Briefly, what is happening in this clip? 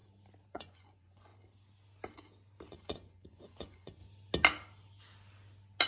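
Kitchen utensil clicking and clinking against a mixing bowl while flour is stirred into dough by hand: an irregular run of light taps.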